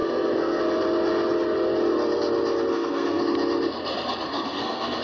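Chesapeake and Ohio J3a 4-8-4 No. 614's steam whistle blowing one long, steady chord that cuts off about three and a half seconds in, followed by the steady running noise of the moving train.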